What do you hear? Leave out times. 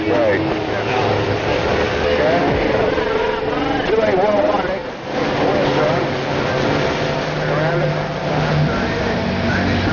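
CB radio receiver tuned to 27.285 MHz on the 11-metre band, with several distant stations talking over each other, garbled and hard to make out, under static and steady whistle tones.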